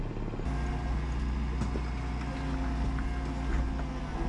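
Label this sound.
excavator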